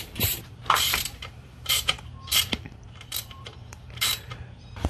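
Ratchet wrench clicking in short bursts, about one every half second to a second, as it undoes the exhaust header nuts on a motorcycle engine.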